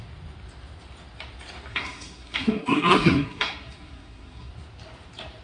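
Light clicks and small knocks of metal parts being handled while trying to fit a part at the rear suspension of an electric bike, with a louder noise about two and a half seconds in.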